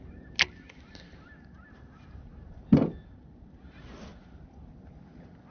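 A baitcasting rod and reel being cast: a sharp click about half a second in, then a single loud thump about three seconds in. Geese honk faintly in the background.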